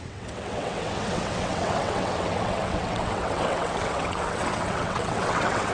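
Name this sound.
wind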